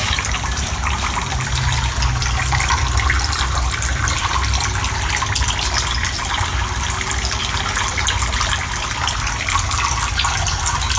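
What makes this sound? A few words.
running water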